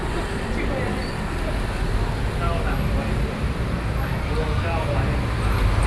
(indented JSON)
{
  "title": "Zhongzheng Rd., 羅東鎮成功里 - Corner",
  "date": "2014-07-27 10:18:00",
  "description": "In the Corner, Traffic Sound, At the roadside, Close to the traditional market\nSony PCM D50+ Soundman OKM II",
  "latitude": "24.67",
  "longitude": "121.77",
  "altitude": "14",
  "timezone": "Asia/Taipei"
}